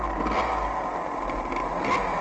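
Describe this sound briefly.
Off-road dirt bike engine being ridden, its pitch rising and falling over and over as the throttle opens and closes, with a steady low rumble of wind on the microphone.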